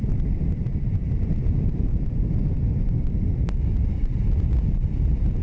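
Riding a Suzuki GSR250 motorcycle at speed: heavy, steady wind rumble on the microphone, with engine and road noise underneath. A brief click about three and a half seconds in.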